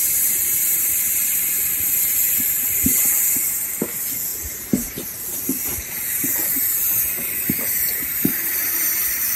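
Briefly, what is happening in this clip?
Steady high hiss of an ewm Tetrix 230 AC/DC TIG welder's arc during welding, with a few faint knocks.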